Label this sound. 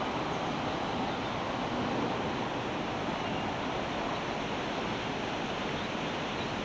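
ambient noise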